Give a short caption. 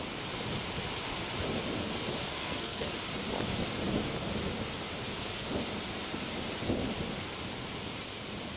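Heavy storm surf breaking on rocks.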